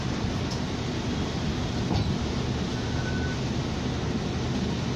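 Cabin noise of a 2007 New Flyer D40LFR diesel city bus under way: steady engine drone and road noise heard from inside, with a short faint high tone about two and a half seconds in.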